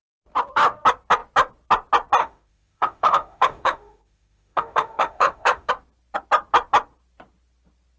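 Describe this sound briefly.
A horse neighing, a string of loud whinnies with a shaky, wavering pitch.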